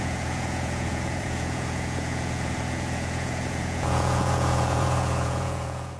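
Steady drone of a Cessna's piston engine and propeller, heard from inside the cabin with a hiss of air over it. It steps up suddenly in loudness about four seconds in, then fades near the end.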